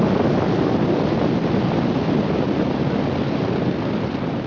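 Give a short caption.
Rotax 582 two-stroke engine of a microlight trike running at low power while the trike rolls along the runway, with wind rushing over the microphone.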